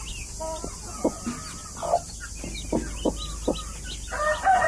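Blue Brahma mother hen clucking in short calls, with her chicks peeping in small high chirps. About four seconds in, a rooster crows, the loudest sound, a long drawn-out call.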